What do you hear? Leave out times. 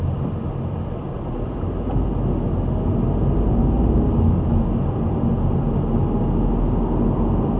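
Road and engine noise inside a moving car, picked up by a windscreen-mounted dash cam's microphone.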